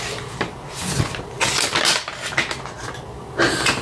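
Brown paper bag rustling and crinkling as it is handled and opened, in short irregular bursts, strongest about two seconds in.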